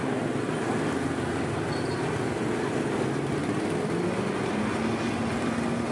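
Small gasoline engines of several go-kart-style ride cars running together in a steady drone, their pitches shifting slightly as the cars move along the track.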